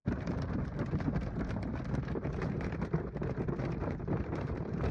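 Heavy rain and hail pelting a car's roof and windows, heard from inside the cabin as a loud, dense patter of countless small hits. It starts suddenly about half a second in.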